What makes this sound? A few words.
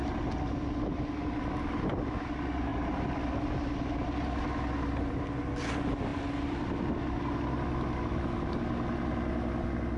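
boat engine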